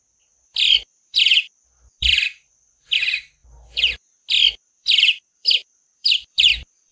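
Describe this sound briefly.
Swallow calling.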